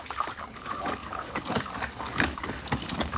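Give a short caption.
Water splashing and sloshing in a plastic tub as children scoop and pour it with small cups, with many short irregular knocks and clatters.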